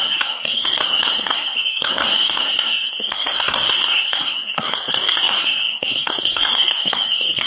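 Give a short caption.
A 750-shot Saturn missile battery firing in rapid succession: a near-continuous run of overlapping whistles that waver around one high pitch, over dense crackling and popping from the small rockets.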